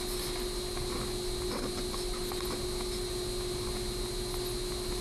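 Steady low electrical hum, with a few faint taps and rustles of a pen on a paper worksheet.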